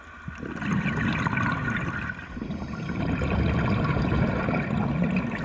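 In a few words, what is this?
scuba bubbles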